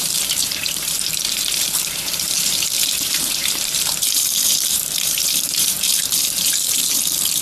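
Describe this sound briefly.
Kitchen tap running into a sink, splashing as a small brush is scrubbed through a lantern part under the stream.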